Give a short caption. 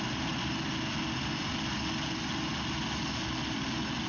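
Claas Dominator 88 SL combine harvester running steadily while threshing rye: its engine and threshing machinery make a continuous heavy drone, with a steady high whine over it.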